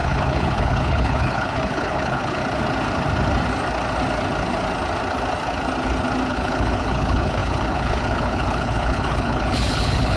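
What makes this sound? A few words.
diesel engine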